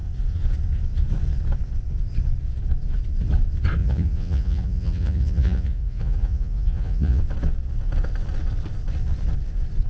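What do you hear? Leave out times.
Road noise of a coach bus heard from inside the cabin: a steady, heavy low rumble of tyres and drivetrain.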